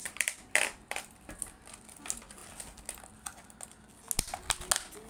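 Clear plastic blister packaging crackling and clicking in quick, uneven snaps as it is prised and bent open by hand to free a computer mouse, with a louder crunch about four and a half seconds in.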